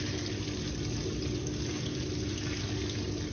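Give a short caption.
Fisher & Paykel WL8060P1 washing machine filling, with water running steadily into the drum.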